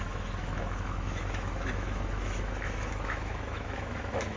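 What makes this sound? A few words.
vehicle engine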